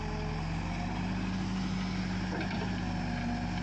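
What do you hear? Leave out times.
Diesel engine of an Escorts Digmax backhoe loader running steadily while the backhoe arm digs and loads soil, its pitch shifting a little as the load changes. A few short sharp knocks sound over it.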